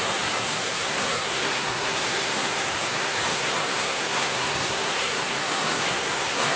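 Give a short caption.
Multi-tiered mountain waterfall cascading over rock ledges into a rocky stream: a steady, even rush of falling water.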